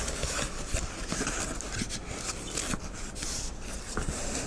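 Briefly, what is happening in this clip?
Cardboard shipping box and packaging being handled: flaps scraping and rubbing, with scattered knocks and clicks as the boxed iPad is slid out.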